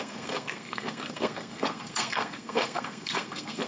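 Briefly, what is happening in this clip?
Close-miked chewing and lip smacking on a mouthful of rice, broccoli and fried wonton, full of short wet clicks and crisp crackles.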